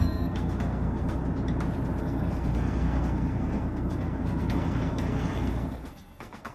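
A steady low rumble that cuts in sharply and drops away suddenly about six seconds in.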